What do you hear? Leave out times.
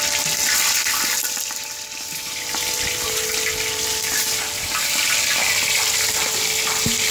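Lamb bones and a whole onion frying in deep hot oil in a kazan: a steady, dense sizzle.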